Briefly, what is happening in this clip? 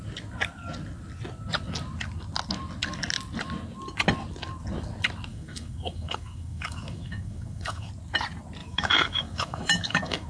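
Close-up chewing and crunching of crispy fried rat: irregular crisp bites and crackles between the teeth.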